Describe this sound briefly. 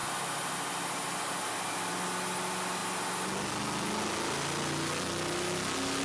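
6-litre V8 of an HDT Blue Meanie Commodore, with cold air intake and full exhaust, running at full load on a chassis dyno during a power run, its revs and loudness climbing steadily.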